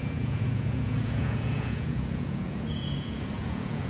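A motor vehicle engine running close by, a steady low rumble, with city street traffic around it.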